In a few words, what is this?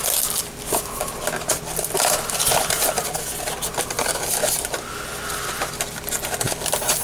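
shrink-wrap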